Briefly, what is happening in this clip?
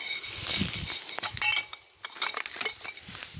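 Old glass bottles clinking and ringing against one another in a wicker basket as they are handled.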